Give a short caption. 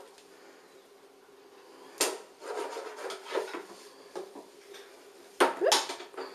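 Scattered knocks and clatters of a cat playing with a feather wand toy, its paws and the toy striking the shelf and floor.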